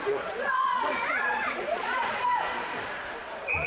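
Many overlapping voices of spectators and children chattering in an ice rink. Near the end a single long, steady whistle blast sounds, the referee stopping play.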